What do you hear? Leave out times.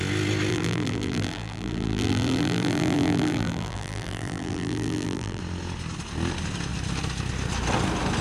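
Joyner Dirt Devil go-kart's 250cc water-cooled four-stroke engine driving through its CVT as the kart is driven about.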